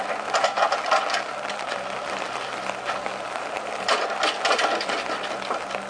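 Valmet 840.3 forwarder's diesel engine running steadily while its hydraulic crane works the grapple onto a log. Clusters of knocks and rattles come in the first second and a half and again around four to five seconds in, as the grapple grabs the log.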